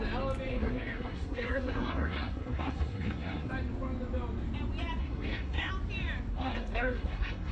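Voices of people talking as passengers leave a train onto a station platform, over the steady low rumble of a train standing at the platform.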